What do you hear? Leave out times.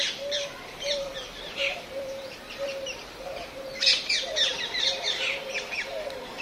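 Birds calling.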